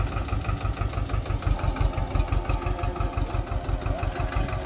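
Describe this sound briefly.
Swaraj 724 XM Orchard tractor's two-cylinder diesel engine running at a steady speed with an even, low beat while the tractor pulls a single-bottom plough through the soil.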